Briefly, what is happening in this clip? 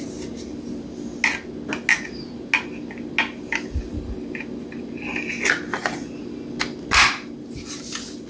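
A knife being handled in and out of a black Kydex sheath: scattered light clicks and scrapes.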